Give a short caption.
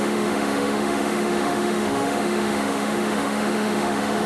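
Lamborghini Gallardo Superleggera V10 with a catless Fabspeed exhaust starting up: the starter cranks briefly.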